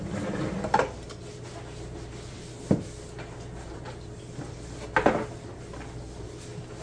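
Paper towel rubbing across a laminate countertop as the counter is wiped, fading after about a second, followed by three light knocks, about a second in, three seconds in and five seconds in. A steady low hum runs underneath.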